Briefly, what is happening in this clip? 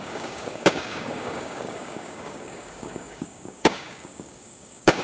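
A 'Red Fang' consumer 1.4G fireworks cake firing, a cake that shoots flaming balls with reports.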